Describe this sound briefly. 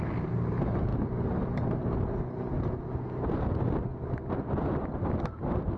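Rushing wind on a bicycle-mounted camera riding at speed among road traffic.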